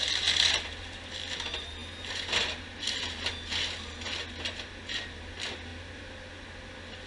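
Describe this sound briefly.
Timberjack 1470D harvester head feeding and delimbing a spruce stem.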